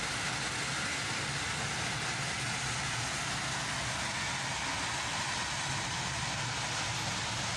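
Steady hiss of rain falling on a wet street, with a faint low hum underneath.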